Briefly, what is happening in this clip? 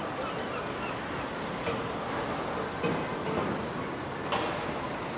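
Busy city street ambience: a steady wash of road traffic with passers-by talking indistinctly and a couple of short knocks.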